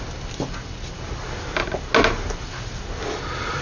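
A few small clicks and taps of objects being handled, with one sharper knock about two seconds in.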